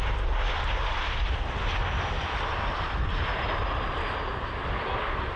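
An RAF BAe 146-200's four Lycoming ALF502 turbofans on the landing rollout: a steady jet rush with a faint high whine slowly falling in pitch, fading gradually, over low wind rumble on the microphone.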